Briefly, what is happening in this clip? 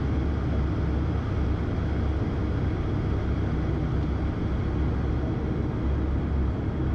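Cockpit noise of an ATR turboprop airliner in flight: the steady drone of its engines and propellers with rushing airflow, heavy in the low end.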